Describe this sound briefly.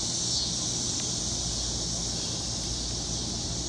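Steady high-pitched chorus of insects, with a few faint light clicks.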